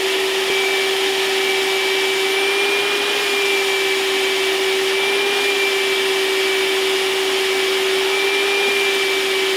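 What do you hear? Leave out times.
Industrial vacuum cleaner switched on.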